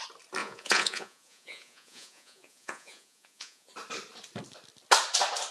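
Stifled, breathy laughter coming in irregular snorting bursts, with a louder burst near the end.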